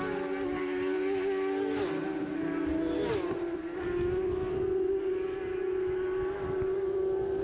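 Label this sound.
motorcycle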